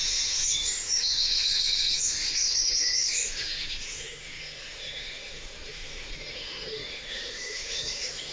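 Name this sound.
bird chorus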